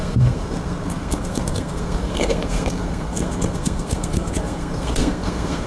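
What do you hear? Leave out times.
Haircutting scissors snipping wet hair: quick, irregular runs of short crisp snips with brief pauses between them.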